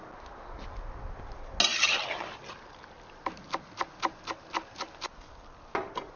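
A brief loud rush of noise about two seconds in, then a kitchen knife chopping parsley on a wooden cutting board: about eight quick chops, roughly four a second, followed by two more knocks near the end.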